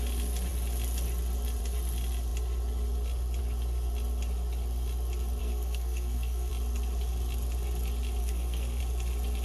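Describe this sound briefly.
American Flyer #300 steam locomotive's AC motor running on test power with a steady low electric hum.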